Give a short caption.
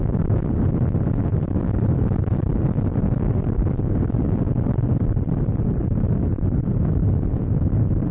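Loud, steady wind buffeting on the microphone of a camera mounted on a moving motorcycle, with the bike's engine and road noise blended underneath.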